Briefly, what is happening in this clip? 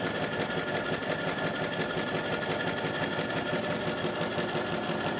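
3.5-inch gauge Kerr Stuart 'Tamar' live-steam model locomotive running on a test stand: a fast, even mechanical beat over a steady hiss.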